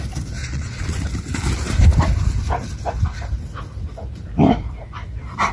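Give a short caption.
Two Central Asian Shepherd Dogs (Alabai) playing.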